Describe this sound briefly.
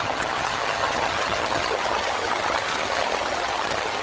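Shallow mountain creek running over rocks and small cascades.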